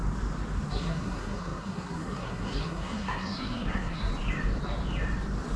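Small birds chirping: short, high, falling chirps, several in quick succession through the middle, faint over a low steady rumble.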